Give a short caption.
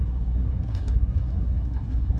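Steady low rumble of a semi truck's idling diesel engine heard inside the cab.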